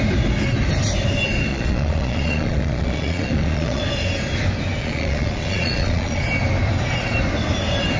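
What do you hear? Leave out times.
Canadian Pacific GE AC4400CW locomotive sounding its Nathan K3L three-chime air horn in two blasts as it passes.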